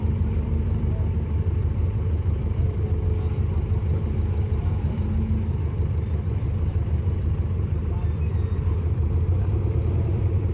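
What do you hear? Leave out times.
Diesel engines of heavy trucks and an excavator running steadily with a low, even rumble.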